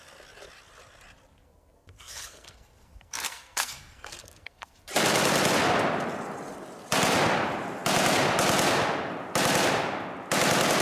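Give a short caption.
Full-auto AK-47 in 7.62×39 mm firing long bursts.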